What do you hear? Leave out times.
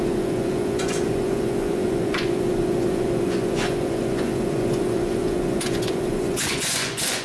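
Small metal clicks and taps of tools working at a Jeep tie rod end's nut over a steady shop hum.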